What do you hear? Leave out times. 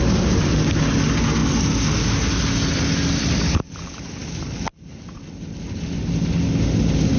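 Combine harvester with a corn head running directly over the camera while harvesting corn: a loud, steady mix of engine hum and rushing machinery noise.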